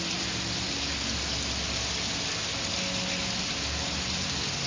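Steady, even hiss of background noise, with faint low hums and tones underneath.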